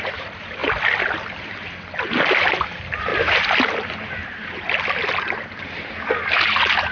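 Footsteps splashing through a shallow, pebble-bottomed stream, with irregular sloshing steps every half second to a second.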